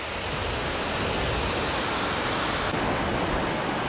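Sea waves washing against a rocky shoreline: a steady rushing noise that swells slightly and then holds.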